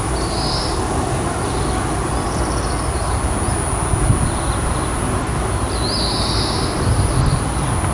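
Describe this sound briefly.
Outdoor ambience.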